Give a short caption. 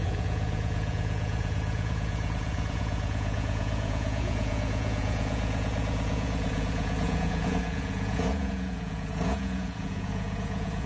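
A modified pickup truck's twin-turbocharged engine runs loudly with the hood open.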